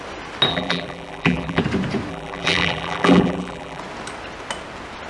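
Metal clinks and knocks from a steel boring bar and an Allen key being handled while the bar is fitted into a milling machine's boring head: a scatter of small clicks, with the two loudest knocks about halfway through.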